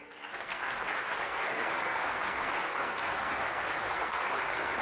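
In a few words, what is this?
applause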